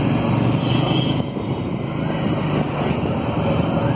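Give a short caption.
Steady road traffic noise with motorcycles passing close by.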